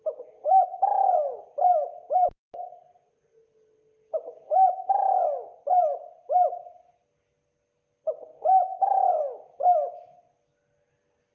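Spotted dove (tekukur) singing: three cooing phrases about four seconds apart, each a quick run of several coos that rise and fall in pitch.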